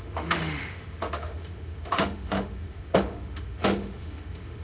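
Metal clanks and knocks, five short sharp ones spread over a few seconds, some with a brief ring, as the steel carrier frame of a Walker GHS mower deck is shifted by hand and set down onto the deck.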